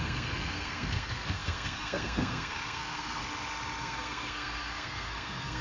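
Steady mechanical drone of machinery running, with a few dull knocks about a half to two seconds in as the seized ball-lift wheel is worked on its shaft.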